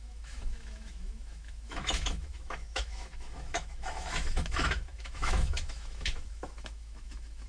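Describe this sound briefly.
Wooden shiplap ceiling boards scraping and knocking as one is pressed into place.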